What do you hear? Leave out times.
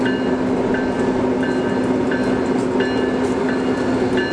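A steady diesel engine drone.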